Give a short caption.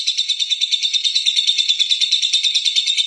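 Lovebird singing its long 'ngekek' chatter: a rapid, nearly unbroken stream of high chirps, pausing only briefly a few times.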